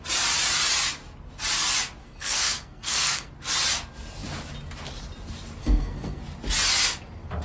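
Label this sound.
spray foam gun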